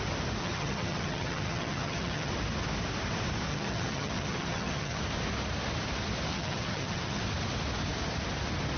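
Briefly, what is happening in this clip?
Large waterfall plunging into a rock pool: a steady, even rush of falling water.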